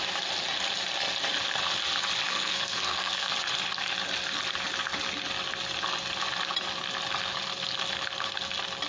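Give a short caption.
Chicken liver pieces deep-frying in a saucepan of hot oil on a gas burner: a steady, even sizzle.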